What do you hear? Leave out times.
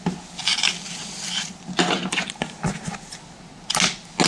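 Crinkly rustling as a packet of gold Polar Flash tinsel is handled.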